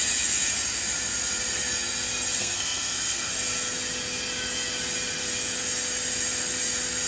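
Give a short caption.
Rotary screw air compressor running unloaded.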